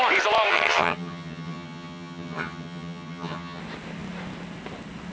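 VHS tape audio at an edit: the sound cuts out for a moment, then comes about a second and a half of a garbled voice, then a steady low hum with a few faint clicks.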